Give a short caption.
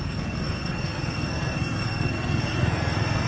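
Steady low rumble of a running engine, with two steady high-pitched whining tones above it.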